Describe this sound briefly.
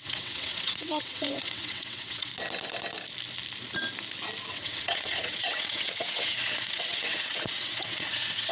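Boiled pork sizzling in an aluminium pot now that its cooking water has nearly boiled away, with a steel ladle stirring and clicking against the pot.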